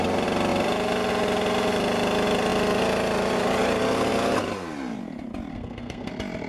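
Gas chainsaw held at full throttle for about five seconds, then let off so the engine falls back to a lower, uneven idle for the rest of the time.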